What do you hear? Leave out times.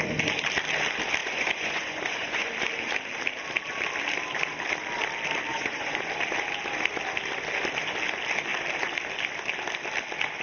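Large audience applauding, a dense and even clapping.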